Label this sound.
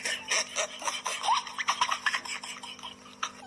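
otter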